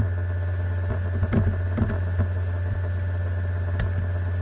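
Steady low electrical hum with hiss from the recording setup, with a few scattered short clicks of a computer keyboard and mouse being worked.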